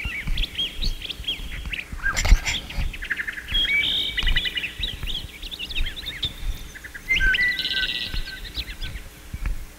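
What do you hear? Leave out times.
Songbirds singing in several bursts of high trills and whistled phrases, with soft low thumps underneath.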